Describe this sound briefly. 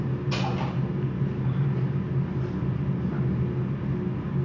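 Steady hum of a kitchen range-hood fan.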